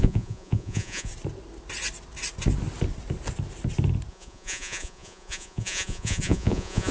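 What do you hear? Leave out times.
Felt-tip marker writing digits on a board: a stream of short, quick scratching and tapping strokes as each figure is drawn, with a few louder low knocks.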